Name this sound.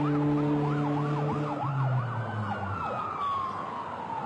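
siren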